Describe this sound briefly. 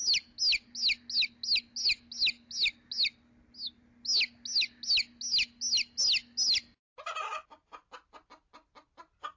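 Chicks peeping.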